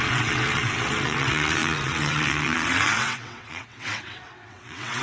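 Car engine revving hard, held high for about three seconds, then dropping away, with a few shorter bursts of revs after it.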